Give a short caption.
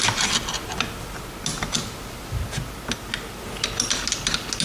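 Light metallic clicks and rattles in scattered clusters as small screws and parts are handled and fitted at the rear cover of a starter motor.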